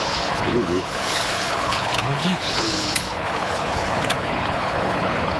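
UAZ 'Bukhanka' van's starter motor cranking the engine steadily without it catching, run off a booster because the van's battery is too weak to start it.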